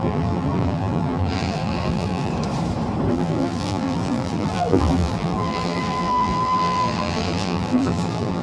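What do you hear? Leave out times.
Tobu 10030-series electric train rolling slowly along the platform to a stop.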